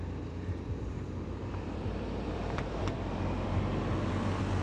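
A vehicle engine's steady low hum under a rushing noise, slowly growing louder, with two short sharp clicks about three seconds in.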